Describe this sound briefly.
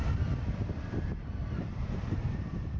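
A large Case IH farm tractor's diesel engine running steadily as the tractor drives through shallow floodwater.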